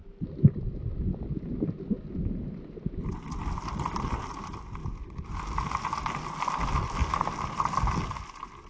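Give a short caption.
Underwater sound picked up by a diving camera: low rumbling water movement and handling knocks.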